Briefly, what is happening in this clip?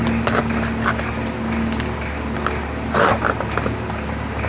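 Lego bricks clicking and rattling as a small brick-built figure is handled and its parts are moved into place: scattered small clicks.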